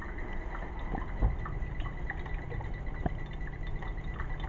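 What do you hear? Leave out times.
Drip coffee maker brewing: water gurgling and dripping into the glass carafe, with scattered small drips and a faint steady high tone.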